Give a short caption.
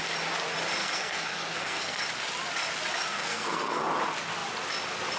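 Water running and spraying along a raft ride's wet conveyor ramp as a steady rushing hiss, over a steady low hum of ride machinery.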